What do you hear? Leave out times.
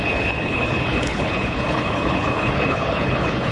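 Fouga Magister jet trainer's twin Turbomeca Marboré turbojets running as it taxis: a high turbine whine that rises slowly in pitch over a steady rushing noise.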